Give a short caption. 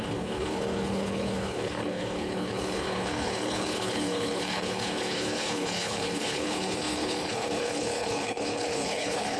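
Diesel pickup truck engine run hard under load while pulling a truck-pull sled.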